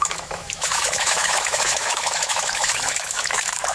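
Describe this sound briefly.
A hand scrubbing a plastic toy in a tub of foamy water, the water sloshing and splashing throughout with bursts of small crackling splashes.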